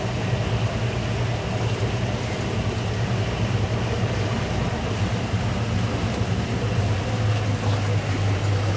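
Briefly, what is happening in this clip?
Towboat's twin outboard engines running steadily at low speed, a constant low drone, while pulling a disabled boat tied alongside.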